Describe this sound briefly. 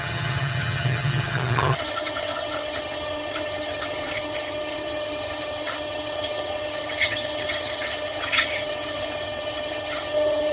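Hydraulic oil being poured from a jug through a funnel and hose into the skid steer's system: a faint, steady trickle of liquid.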